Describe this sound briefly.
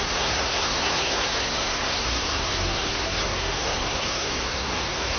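Steady outdoor ambience in a forest.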